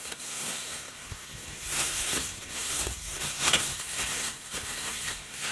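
Black plastic bag rustling and crinkling in irregular swishes as it is stuffed and squeezed down by hand.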